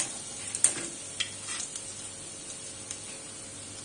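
Chopped green chillies, ginger and curry leaves with mustard seeds frying in oil and ghee in a stainless steel kadai, a steady soft sizzle with the flame turned down a little. The stirring spoon clicks against the pan a couple of times in the first second.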